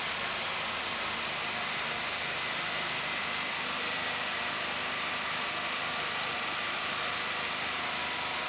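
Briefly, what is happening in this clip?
Diesel engine of a heavy-haul multi-axle transporter running steadily as the loaded trailer creeps along.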